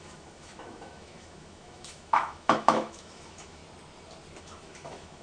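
Metal spoon knocking and scraping against a plate and pomegranate rind while seeds are scooped out. A quick cluster of three louder clatters comes a little over two seconds in, and small faint ticks are heard otherwise.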